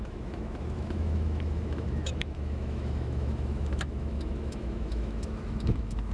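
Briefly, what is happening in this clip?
A 1955 Cadillac's V8 heard from inside the car while driving: a low engine drone that swells and eases several times with the throttle, over road noise. Scattered light clicks and rattles.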